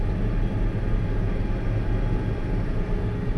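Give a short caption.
Fendt Vario tractor heard from inside its cab while driving: a steady low engine drone, with tones gliding up and down as the engine speed changes.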